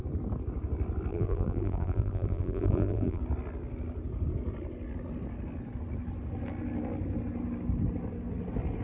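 Wind buffeting an outdoor microphone: a low, fluttering rumble.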